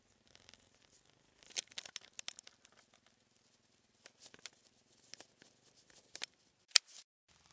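Clothing and a backpack rubbing and knocking against the camera: a run of scratchy rustles and sharp clicks, the sharpest about seven seconds in, then a faint steady hiss.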